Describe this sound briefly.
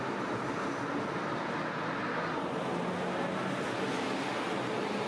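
S-Bahn train of x-Wagen coaches rolling past, with a steady noise of wheels on rail.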